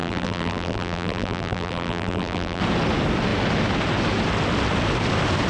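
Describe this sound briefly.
Motorcycle running steadily at road speed.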